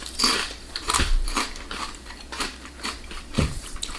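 Potato crisps being crunched and chewed, a quick, irregular run of crunches.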